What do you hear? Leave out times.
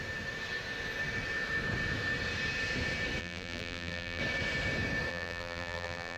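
F-4EJ Kai Phantom II fighters' twin J79 turbojets running at taxi power: a steady high-pitched whine over a low rumble.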